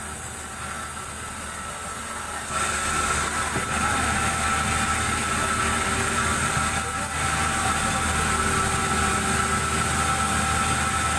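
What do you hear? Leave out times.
Band sawmill running steadily.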